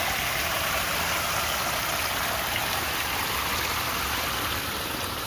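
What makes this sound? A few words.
waterfall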